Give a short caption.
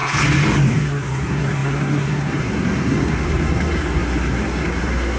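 Freshly rebuilt Honda Civic 1.5 16-valve four-cylinder engine starting.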